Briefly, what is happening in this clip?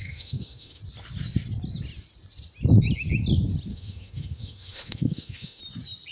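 Small birds chirping and singing, a dense run of short high calls throughout. Irregular low rumbles on the microphone come and go.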